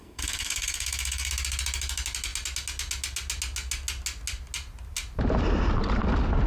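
Mountain bike rear freehub ratchet clicking as the back wheel spins freely: a rapid run of clicks that slows and spaces out as the wheel winds down, stopping about five and a half seconds in. A rough, steady noise follows.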